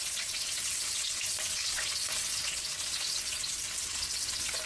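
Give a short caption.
Freshly added chopped onions sizzling in hot ghee in a stainless steel kadhai, a steady frying hiss. A few faint clicks and knocks sound through it.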